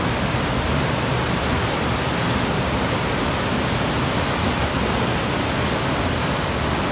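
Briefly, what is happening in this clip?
Dyserth Waterfall, the River Ffyddion falling over a 70-foot ledge: a steady, even rush of falling water.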